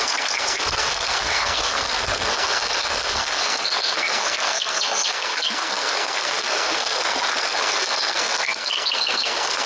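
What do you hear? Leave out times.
Shallow river water rushing steadily over stones.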